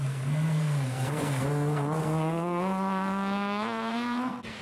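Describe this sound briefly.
Rally cars passing one after another, each engine revving hard, its pitch climbing through the gears and dropping at every shift or lift.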